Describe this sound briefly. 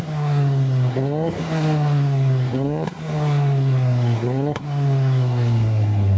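Citroen DS3 1.6 THP turbocharged four-cylinder engine breathing through a Supersprint full exhaust system, revving repeatedly.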